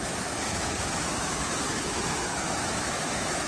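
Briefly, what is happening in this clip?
Waterfall cascading over stepped rock ledges.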